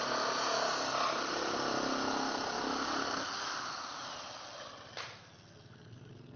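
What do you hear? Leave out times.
Electric drill turning a large Kodenki hole saw through a plywood board, running steadily at high speed as the saw cuts.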